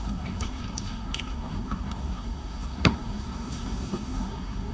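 A few faint handling noises and two small sharp clicks about two seconds apart, the first about three seconds in, as a Citadel paint pot is handled and its flip-top lid opened.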